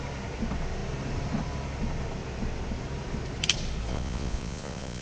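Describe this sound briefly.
Jeep Wrangler JK's 3.6-litre V6 running steadily at low speed as the Jeep crawls along a dirt trail.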